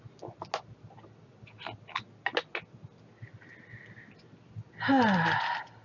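Sharp, separate clicks and taps of small plastic diamond-painting drill bottles and their lids being handled and set into a plastic storage case. About five seconds in comes the loudest sound, under a second long, rough and with a pitch that falls steeply.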